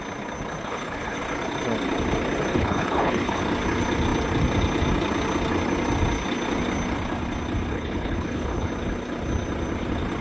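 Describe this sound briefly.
Volvo FH500 dump truck's D13 inline-six diesel running steadily.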